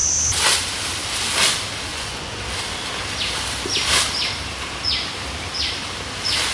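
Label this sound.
forest ambience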